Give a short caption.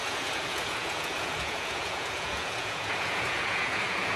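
Lionel O scale model trains running on the layout, a Santa Fe 0-6-0 steam switcher with boxcars and the Hogwarts Express: a steady rolling of wheels and motors on the track, with a few brief louder moments.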